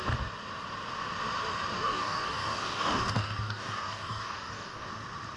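Ocean surf washing in among large rock boulders, with one louder surge of water about three seconds in. A low thump on the microphone comes just after the start.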